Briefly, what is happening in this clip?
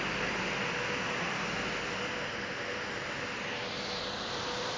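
Automatic printing machine with its conveyor dryer running: a steady, loud whirring hiss with a faint hum underneath.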